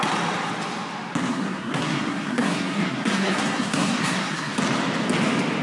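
A basketball dribbled on an indoor court floor, with bounces about every two-thirds of a second.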